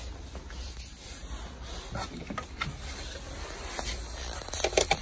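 Soft rubbing and light knocks of carpeted trunk trim being handled, over a low steady hum. The loudest knock comes about four and a half seconds in.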